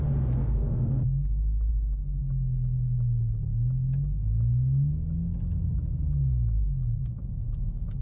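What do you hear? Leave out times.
8th-generation Honda Civic Si's 2.0-litre i-VTEC four-cylinder with a Mishimoto short ram intake, Megan Racing header and DC Sports axle-back, heard from inside the cabin under hard acceleration.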